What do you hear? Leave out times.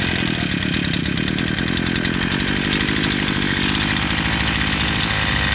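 Riwall RPB 517 brushcutter's small two-stroke petrol engine running steadily.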